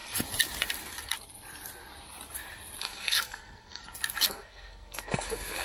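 Close handling noise: reed and grass stems brushing and scraping against the action camera, with scattered clicks and rubs as hands fiddle with a reed stem.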